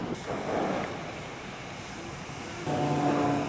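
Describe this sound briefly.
Steady drone of firefighting aircraft engines.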